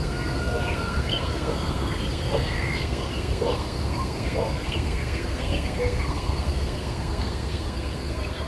種瓜路, 桃米里 Puli Township - In the morning
Birds called, Chicken sounds
Zoom H2n MS+XY
6 May 2016, ~06:00